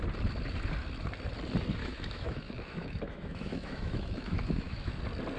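Mountain bike riding down a dirt woodland trail: tyres rumbling over the ground with frequent knocks and rattles from the bike over bumps, and wind on the microphone.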